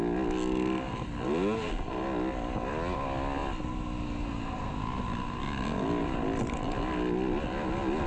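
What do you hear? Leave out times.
Motocross dirt bike engine revving hard.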